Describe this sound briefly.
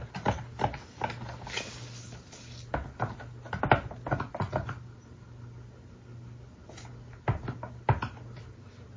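Wooden paint stir stick knocking and scraping against the inside of a metal gallon paint can as the paint is stirred.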